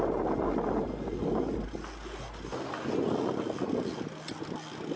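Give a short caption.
Wind on the microphone and water washing against a boat at sea, in uneven surges.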